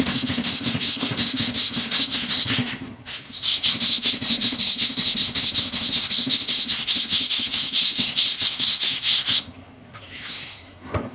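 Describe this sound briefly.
A small bunka kitchen knife's blade stroked rapidly back and forth on a wet whetstone: steady, fast scraping in three long runs with a short pause between each.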